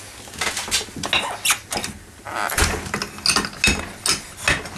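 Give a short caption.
Lever-type bead breaker of a Pittsburgh Automotive mini tire changer being worked around a lawn-tractor tire to break the bead off the rim: irregular creaking and scraping strokes.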